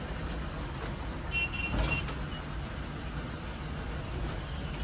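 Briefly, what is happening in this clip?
Diesel engine of an SETC bus running with a steady low rumble as the bus drives along, heard from inside the cab.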